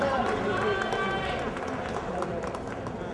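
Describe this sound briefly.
Audience voices and a few whoops, with scattered clapping fading out as the applause dies down.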